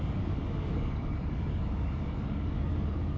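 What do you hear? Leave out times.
Harley-Davidson Fat Boy Lo's V-twin engine running steadily.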